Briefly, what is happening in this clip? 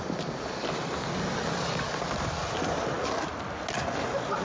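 Skateboard wheels rolling on smooth concrete with a steady rumble, broken by several sharp clacks of the board.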